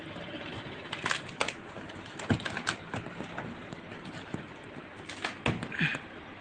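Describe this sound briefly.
Cardboard shipping box being torn and pulled apart by hand.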